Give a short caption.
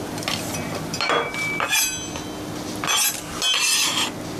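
Kitchen utensils and dishes clinking and knocking on the counter in scattered short bursts.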